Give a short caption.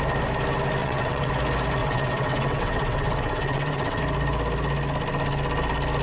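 Milling machine cutting down the face of a cast bandsaw transmission case, starting on the high spots: a steady motor hum with a high whine and the rough noise of the cutter in the metal.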